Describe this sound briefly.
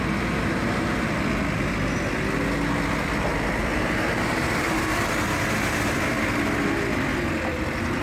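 JCB 3CX backhoe loader's four-cylinder diesel engine running as the machine drives and manoeuvres, its note wavering up and down.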